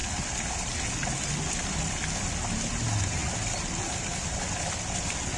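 Water from a spout in a stone wall pouring onto rocks: a steady splashing hiss.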